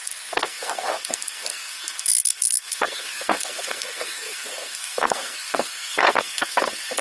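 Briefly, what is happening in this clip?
Scattered taps, clicks and knocks of wooden boards and biscuits being handled during a glue-up, with a silicone brush working glue along the board edges.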